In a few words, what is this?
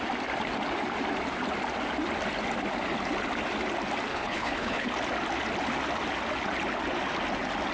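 stream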